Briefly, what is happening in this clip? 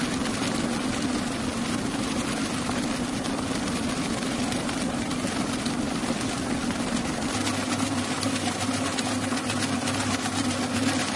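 Commercial planetary stand mixer running steadily, its motor humming as the beater turns in the steel bowl behind the wire guard.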